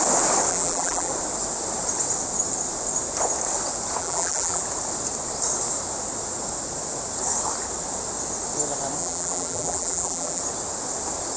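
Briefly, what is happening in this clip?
Steady high-pitched insect chorus in tropical forest, with occasional brief water splashing as a man wades and dunks himself in a shallow river.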